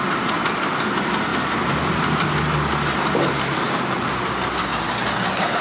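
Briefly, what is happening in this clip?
Roco ICN model train running around a track helix: faint, quick clicking of its wheels over the rails, with a low motor hum that comes and goes.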